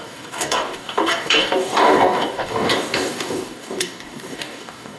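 Metal clinks, knocks and scrapes as a pin, washer and linkage part are worked loose and slid off a compact tractor's hitch: a run of short sounds, loudest about one and a half seconds in.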